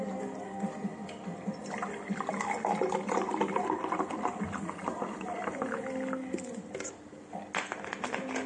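A dark drink poured into a glass tumbler. The pour starts about two seconds in and runs for about five seconds as the glass fills.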